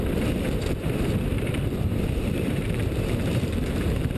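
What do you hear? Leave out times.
Steady wind buffeting on a helmet-mounted GoPro's microphone, mixed with the rumble of a downhill mountain bike's tyres on a dirt and gravel trail at speed. The noise dips briefly a few times.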